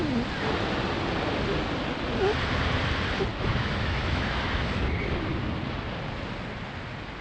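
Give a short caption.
Wind rushing over the microphone of a camera flying under an open parachute canopy.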